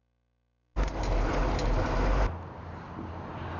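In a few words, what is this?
road traffic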